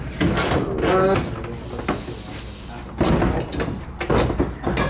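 A voice speaks briefly and indistinctly, then from about three seconds in there is a run of knocks and clattering.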